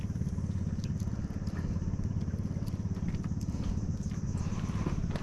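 Small boat engine running steadily with an even, rapid low pulse, and a few light clicks over it.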